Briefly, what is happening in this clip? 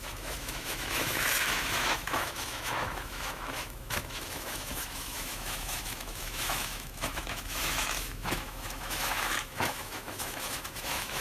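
A long yellow foam sponge soaked with dish-soap suds being squeezed and kneaded in a basin of soapy water.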